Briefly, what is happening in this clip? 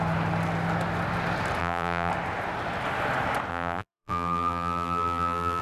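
Fire truck's Detroit Diesel two-stroke V8 running as it approaches, a steady low engine drone under a swelling rush of engine and road noise. After a brief break in the sound, a siren comes in as one steady tone slowly rising in pitch.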